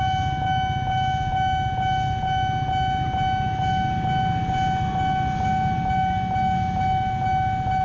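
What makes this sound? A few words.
crossing alarm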